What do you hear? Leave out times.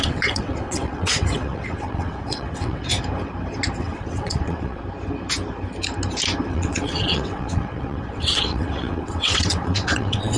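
Plastic parts of a Transformers Studio Series '86 Ultra Magnus figure being handled and moved during transformation: irregular, scattered faint clicks and rattles of hard plastic pieces.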